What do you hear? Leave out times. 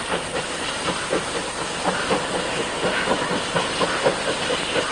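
Steam locomotive, the GWR Castle-class 4-6-0 Nunney Castle, sounds a short whistle and pulls away.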